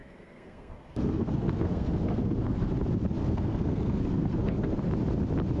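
Heavy wind buffeting the microphone of a bass boat running fast across choppy open water, with the rush of the boat and water beneath. It starts abruptly about half a second in, after a quieter stretch.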